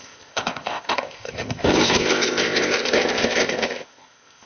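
A run of sharp cracks and knocks, then a loud crashing, crunching noise for about two seconds that cuts off suddenly.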